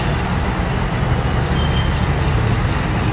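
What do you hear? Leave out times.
Diesel locomotive running steadily at low speed as it hauls a passenger train out of the station: a constant low engine rumble.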